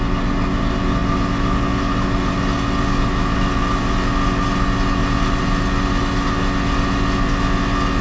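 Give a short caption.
Steady machinery hum made of many steady tones.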